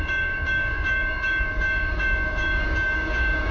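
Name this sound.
freight train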